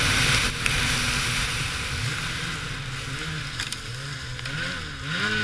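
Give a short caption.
Lynx Rave RE 850 E-TEC snowmobile's two-stroke twin engine under way, its pitch rising and falling over and over as the throttle is opened and eased off, with a steady rush of noise underneath.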